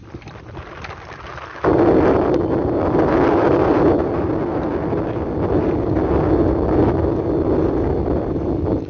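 Boat engine throttled up sharply about one and a half seconds in, then running loud and steady.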